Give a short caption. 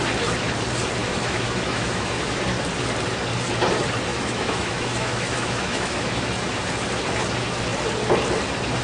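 Chicken deep-frying in hot oil, a steady sizzle, over a low steady hum.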